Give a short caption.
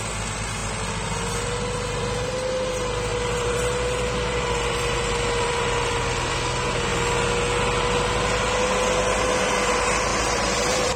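Massey Ferguson 260 tractor's diesel engine working hard as it hauls a heavily loaded trolley, growing steadily louder as it approaches, with a whine over the engine note that wavers slightly in pitch.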